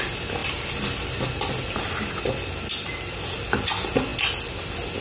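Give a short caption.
Eating sounds from someone eating rice and fried fish with their hands.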